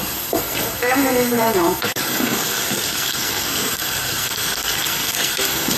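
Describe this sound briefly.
A spatula stirs and scrapes a thick masala in a pot while chicken pieces sizzle steadily as they fry in hot oil. Occasional sharp knocks and scrapes of utensils against the cookware come through.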